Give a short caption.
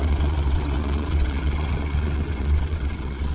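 Tata Safari SUV engine running with a steady low rumble as the vehicle is driven over rough off-road ground.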